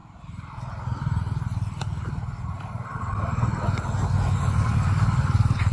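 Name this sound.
vehicle engine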